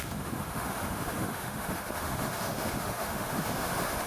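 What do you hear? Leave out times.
Steady rumble of a small dog-drawn cart's wheels rolling on a paved path, with wind buffeting the microphone.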